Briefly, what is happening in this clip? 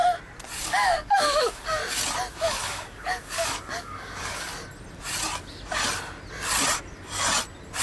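A sharp clack of a carrom striker hitting a coin.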